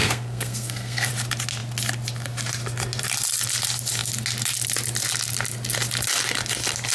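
A foil-lined trading card pack being torn open and its wrapper crinkled by hand: a dense crackle of foil, busiest from about three seconds in.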